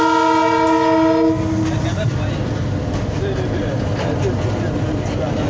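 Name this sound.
locomotive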